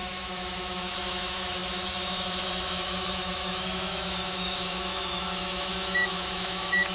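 Visuo mini quadcopter's electric motors and propellers whining steadily in a hover, the pitch wavering briefly about halfway through. Near the end come six short beeps at one pitch, the last five in quick succession, from the remote controller as its trim is stepped to stop the drone drifting.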